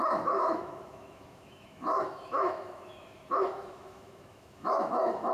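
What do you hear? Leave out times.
Great Pyrenees dogs barking in volleys of rapid barks, some runs a few barks long and some a single bark, with short pauses between them.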